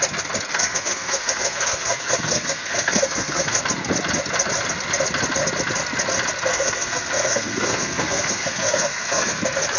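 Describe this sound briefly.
Radial piston engine of a single-engine agricultural plane idling on the ground, a steady rapid pulsing beat.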